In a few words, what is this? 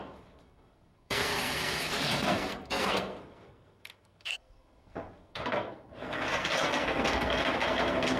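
power drill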